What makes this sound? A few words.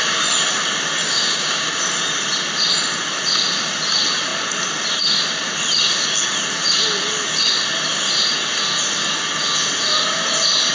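chirping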